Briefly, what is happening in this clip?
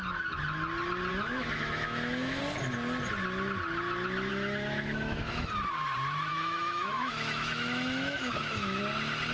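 Nissan Skyline R33's straight-six engine revving hard.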